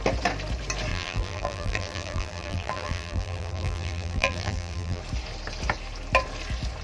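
A wooden spatula stirring chunks of squash and pork in a nonstick wok, with irregular knocks and scrapes of spatula and squash against the pan over the sizzle of the cooking sauce.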